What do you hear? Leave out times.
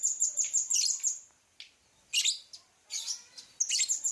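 Caged lovebirds singing.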